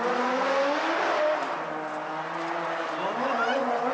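Car engines running at the same time at different pitches, with one revving up in a steep rising climb near the end; voices over them.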